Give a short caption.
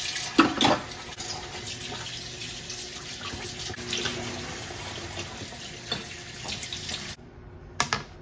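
Kitchen faucet running steadily into the sink, with a couple of sharp knocks.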